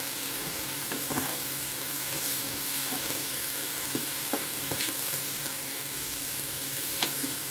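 Sliced mushrooms sizzling in butter in a nonstick frying pan while a wooden spatula stirs them: a steady sizzle with scattered scrapes and taps of the spatula against the pan.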